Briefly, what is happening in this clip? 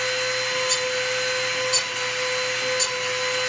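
Dremel rotary tool on a Norwood Standard Sharpener running with a steady high whine as its grinding stone sharpens the backs and gullets of a sawmill bandsaw blade's teeth.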